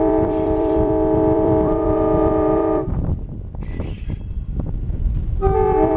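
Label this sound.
train horn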